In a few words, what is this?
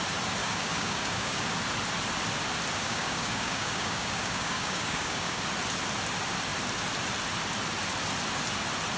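rain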